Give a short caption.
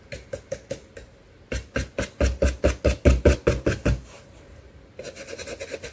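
Paintbrush flicking short strokes of acrylic paint across a stretched canvas.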